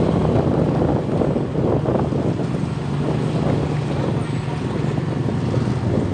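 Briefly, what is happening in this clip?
Engine of a vehicle driving through city streets, running steadily under road and traffic noise.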